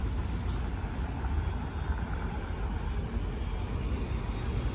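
Steady low outdoor rumble of a store parking lot, with no distinct events.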